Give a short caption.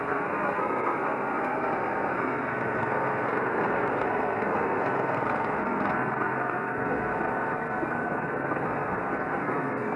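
Go-kart's small engine running steadily under way, heard from on board, its pitch wavering a little as the kart laps the track.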